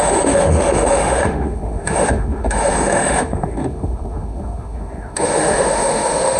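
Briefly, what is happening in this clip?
Warn electric winch on a trailer-mounted crane, winding in a rope under load to drag a chicken coop across the grass.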